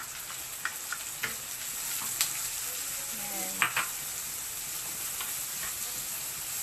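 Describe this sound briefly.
Frozen mixed vegetables sizzling in hot oil in a frying pan over a gas flame, just added, with a wooden spatula stirring and tapping against the pan.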